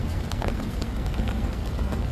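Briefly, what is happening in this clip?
Steady rain falling, with many separate drops pattering, over a low rumble.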